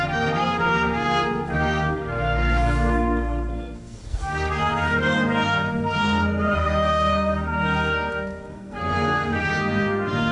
Rathaus, Isny im Allgäu, Weihnachtsblasen
Weihnachtsblasen 2009. Wie im Bilderbuch: Es lag Schnee, und eine recht große Menge Menschen versammelte sich unter dem Rathausbalkon, auf dem eine ca. zehn Mitglieder starke Blaskapelle Weihnachtslieder spielte. Trotz der eisigen Temperaturen bekamen die Musiker einen ganz ordentlichen Sound hin, die Arrangements waren wirklich sehr nett. Manche der anwesenden Zuhörer sangen auch mit – sehr feierlich ...
Baden-Württemberg, Deutschland, European Union, 24 December 2009